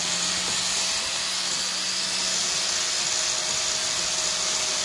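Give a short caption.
Small electric angle grinder with a polishing wheel running steadily at speed while buffing a multi-tool saw blade, a constant motor whine over a hiss.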